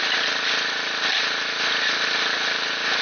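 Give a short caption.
Small engine of a highbanker's water pump running steadily under the crunch and scrape of a steel shovel digging into creek gravel and tipping it into the sluice hopper.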